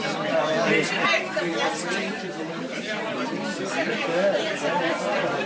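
Crowd chatter in a bar: many voices talking over one another at a steady, moderate level.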